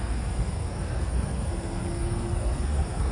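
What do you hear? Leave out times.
Outdoor ambience.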